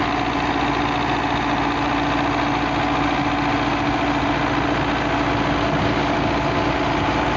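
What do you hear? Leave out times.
Tractor diesel engine running steadily with a constant note while the tractor pulls a PTO-driven bed-forming machine through the soil.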